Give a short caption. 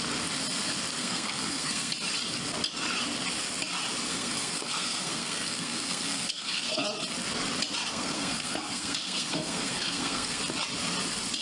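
Onions and tomato pieces frying in oil in a metal kadai, sizzling steadily while a flat metal spatula stirs and scrapes the pan, with a few sharp clicks where it knocks against the pan.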